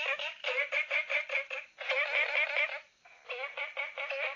綠屋民宿, 桃米里 Taiwan - Frogs chirping
Frogs chirping, Ecological pool
Zoom H2n MS+XY